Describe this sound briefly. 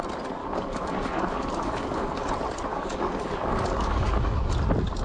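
HeyBike Mars e-bike's fat tyres crunching and rattling over loose, washed-out rock on a steep climb, with many small clicks and knocks from stones and the bike's frame.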